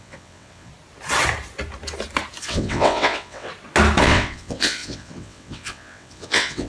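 Paper being cut on a sliding-blade paper trimmer, with the blade scraping along through the paper. This is followed by a heavy knock about three and a half seconds in as the trimmer is set down, then clicks and rustling as cardstock pieces are handled.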